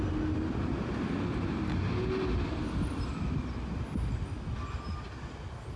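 Garbage truck's diesel engine running further down the street: a steady low rumble with a faint whine that rises a little about two seconds in and then fades, and a single light click about four seconds in. The sound eases off toward the end.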